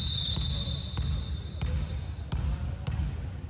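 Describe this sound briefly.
Volleyball hall sounds.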